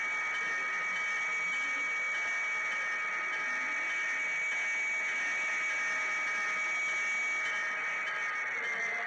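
HO-scale model train running steadily along the track, heard from a camera riding on it: an even high-pitched whine over a steady hiss.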